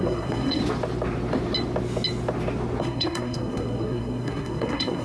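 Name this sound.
keypad beep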